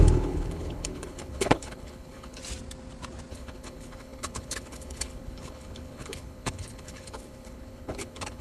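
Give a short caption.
Small clicks and rattles of a screwdriver, screws and plastic parts being handled as a Brother DCP-1615NW laser printer is taken apart.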